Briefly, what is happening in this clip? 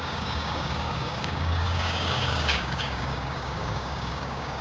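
Steady low hum and hiss of room noise.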